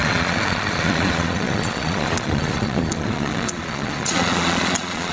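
Concrete mixer truck running at a steady rumble, its engine driving the turning drum as it discharges concrete down the chute.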